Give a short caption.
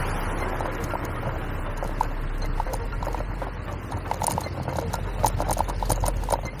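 Riding noise from a bicycle on the move: wind buffeting the handlebar camera's microphone and tyres rolling on asphalt.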